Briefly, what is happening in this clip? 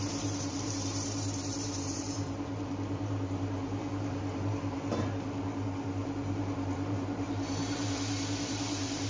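Small drum coffee roaster running: a steady motor and fan hum.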